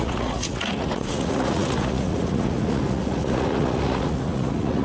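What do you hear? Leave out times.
Snowboard sliding and scraping over packed snow and onto park rails and a box, with a few sharp knocks of the board striking the features, and wind buffeting the microphone.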